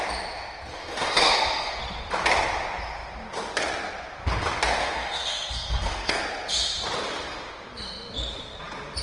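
Squash rally: sharp racket strikes and ball impacts on the walls about once a second, echoing around a large hall, with brief high squeaks of court shoes on the wooden floor between hits.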